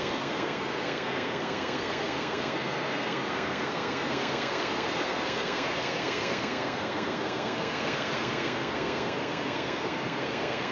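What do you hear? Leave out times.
Steady wash of ocean surf breaking on a beach, an even rushing noise with no distinct breaks.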